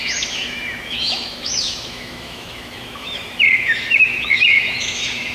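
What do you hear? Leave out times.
A flock of American robins calling.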